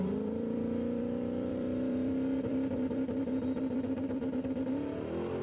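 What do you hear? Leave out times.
Street drag cars launching at full throttle. An engine revs up sharply and keeps climbing in pitch.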